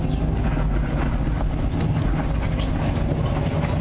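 Liebherr R 944 C excavator's diesel engine running steadily under load, heard from inside the cab, with a faint steady whine above it. Scattered clicks and scraping of broken rock as the bucket digs through the stone pile.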